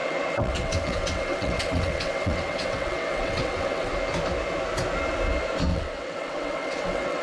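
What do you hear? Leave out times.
A small motor running steadily with a constant whine.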